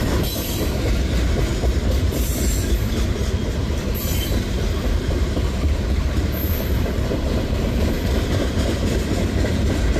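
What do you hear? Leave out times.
Freight train cars (tank cars, boxcars and covered hoppers) rolling past: a steady rumble of steel wheels on rail with the rhythmic clickety-clack of the wheel trucks.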